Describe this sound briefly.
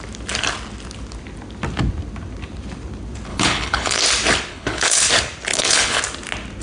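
Glossy slime mixed with foam beads being squeezed, folded and stretched by hand, giving clusters of short sharp crackles and pops.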